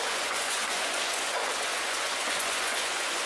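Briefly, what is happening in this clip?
Steady rain on a window pane: an even hiss with frequent, irregular sharp taps of single drops striking the glass.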